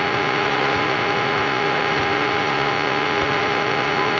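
Steady hum with hiss from a Cessna 172 in flight: the engine and propeller drone heard through the aircraft's radio and intercom audio, between tower transmissions.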